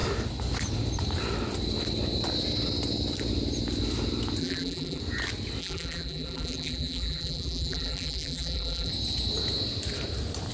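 Insects droning steadily at a high pitch, fading out near the end, with scattered footsteps and clicks over a low rumble.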